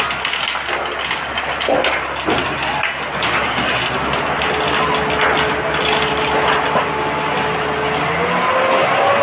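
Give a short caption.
Fire truck engine running to pump water to the hoses.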